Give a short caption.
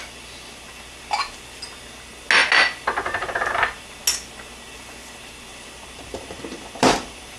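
Kitchenware being handled on a counter: small bowls and a plastic food container set down on a cutting board and the container opened, giving a string of separate sharp knocks and clatters.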